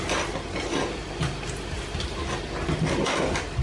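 Hands mixing sliced raw onion into pieces of raw meat on a ceramic plate: faint, irregular handling noise with a few light taps against the plate, a little louder about three seconds in.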